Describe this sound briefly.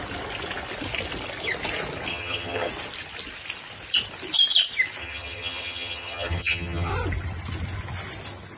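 Parrots in an aviary calling: faint scattered chirps.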